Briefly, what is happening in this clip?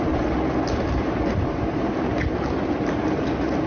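Raw cucumber being bitten and chewed, with short irregular crunches, over a steady rumbling background noise.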